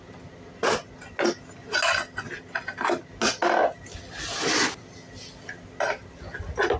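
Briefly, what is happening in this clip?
Irregular metal clinks, taps and scrapes from a screwdriver and metal parts as a ceiling fan motor's screws are undone and its cover is taken off.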